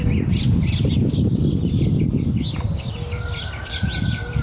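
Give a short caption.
Small birds chirping and singing throughout in quick high sweeping notes, with a lower short note repeated in pairs. A low rumbling noise.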